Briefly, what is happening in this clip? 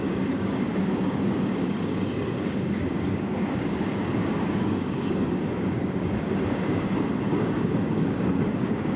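Double-stack intermodal freight cars rolling past close by: a steady, loud rumble and rattle of steel wheels on the rails, with clicks and clatter from the wheels and couplings.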